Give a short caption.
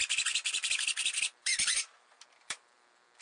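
Hacksaw cutting through a 1/8-inch aluminium plate, trimming it to length.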